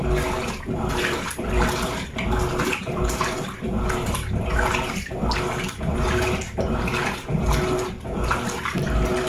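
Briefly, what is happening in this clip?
Electrolux LED17 top-load washing machine agitating a heavy blanket in a full tub of water.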